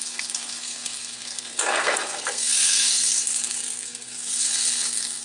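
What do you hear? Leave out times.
Butter sizzling and bubbling as it melts in a small nonstick frying pan over high heat, overheating on its way to burning.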